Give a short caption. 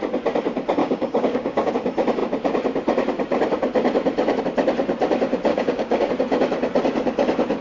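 C2 narrow-gauge steam locomotive working a train, its exhaust beating in a rapid, sharp stream of chuffs that grows louder as it draws close.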